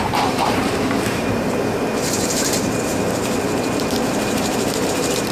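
A rack of raw pork ribs handled on a plastic cutting board with a few soft knocks, then coarse salt-and-pepper rub shaken from a shaker container over the meat, a faint granular rattle and hiss about two seconds in and again near the end.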